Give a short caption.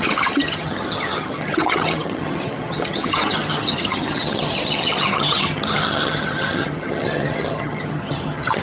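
Hooked needlefish splashing and thrashing at the water's surface while being played in, a series of short splashes over a low lapping of water.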